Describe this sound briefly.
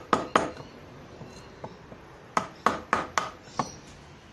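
Wooden mallet striking the plastic handle of a wood chisel as it cuts into wood, in quick runs of about four to eight knocks with short pauses between them.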